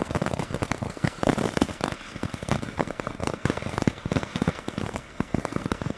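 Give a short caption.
Keller (Komet) Vulkan Class 1 ground fountain spraying red crackling sparks.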